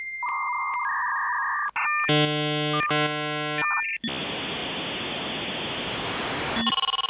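Dial-up modem handshake: a high answer tone broken by short regular gaps with warbling chirps beneath it, then two loud chords of many evenly spaced buzzing tones. About four seconds in comes a long, loud hiss, which near the end gives way to a steady buzzing tone.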